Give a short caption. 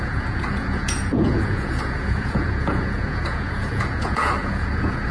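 A few sharp small metallic clicks and taps of a screwdriver working the screws of an electric bike hub motor's side cover, over a steady low hum.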